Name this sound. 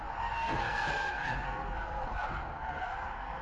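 tire squeal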